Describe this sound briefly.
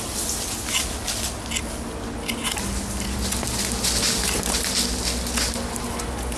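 A knife shaving wood from a stick to carve a pointed end: short, irregular scraping strokes of the blade through the wood.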